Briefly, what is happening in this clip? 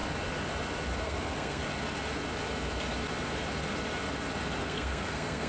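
Steady low hum and hiss of background noise, with a few faint taps scattered through it.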